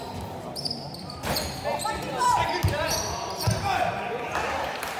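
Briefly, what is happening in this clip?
Basketball bouncing on an indoor court during a game, with players and spectators calling out. The sound echoes in the large hall.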